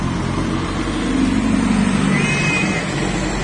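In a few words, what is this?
cat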